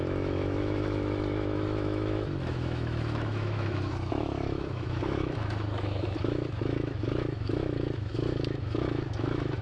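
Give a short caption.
ATV (quad bike) engine revving up from pull-away.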